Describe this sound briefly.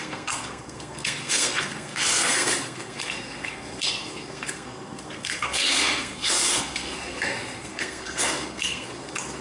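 A person eating a stewed leg of lamb by hand: wet chewing, lip smacking and the tearing of soft meat off the bone. The sounds come as irregular short smacks.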